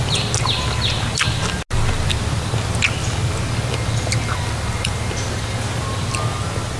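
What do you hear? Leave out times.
A person eating with chopsticks.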